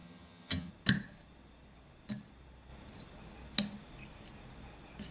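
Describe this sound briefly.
A metal spoon tapping and cracking the hard caramelized sugar crust of a crème brûlée in a ceramic ramekin.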